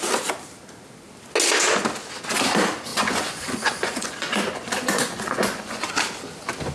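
A cardboard box being opened: a knife slitting the tape, a loud tearing rip about one and a half seconds in, then clicks, rustling and scraping as the wrapping comes off and the lid flaps are pulled open, with a low thump near the end.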